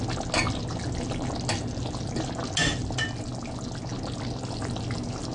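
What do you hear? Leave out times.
Brown stew chicken simmering in a pot, the thick gravy bubbling steadily, with a few sharp pops.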